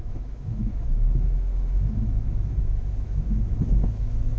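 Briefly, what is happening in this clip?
Car driving along a road: a steady, low rumble of engine and tyres.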